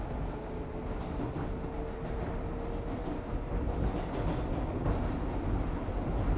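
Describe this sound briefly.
New York City Subway R188 train on the 7 line running between stations.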